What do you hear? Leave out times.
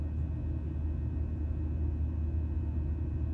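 Steady cabin noise of a Boeing 737-700 climbing after takeoff, heard from inside the cabin: its CFM56-7B turbofans and the rushing airflow make a deep, even rumble with a few faint steady tones above it.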